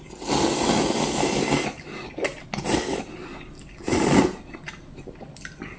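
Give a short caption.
Instant ramyeon noodles slurped from chopsticks.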